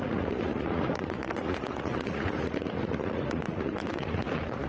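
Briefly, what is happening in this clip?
A fireworks display: a dense, unbroken run of bangs and crackles from many shells at once.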